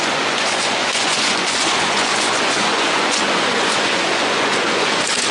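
Steady rush of river rapids, with footsteps crunching dry fallen leaves and snapping twigs on a forest trail; a quick cluster of crunches near the end.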